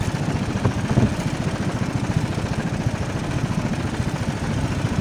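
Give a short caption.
Small single-cylinder boat engine running steadily, driving an outrigger fishing boat.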